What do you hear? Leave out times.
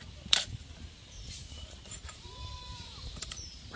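Raw chicken being cut on a bonti, a curved floor-mounted blade: a few sharp clicks and a scraping crunch as pieces are worked against the edge. Faint short animal calls, chirps and a brief gliding call, sound over a low steady rumble.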